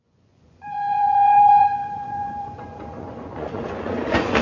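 Street noise cuts off abruptly. About a second later a train horn sounds one steady note, loudest for about a second, then fades away. A low rumble builds near the end.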